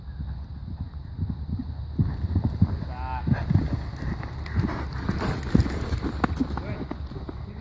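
Hoofbeats of a horse cantering on a sand arena surface: dull thuds that grow louder from about one and a half seconds in as the horse passes close by, then ease off near the end.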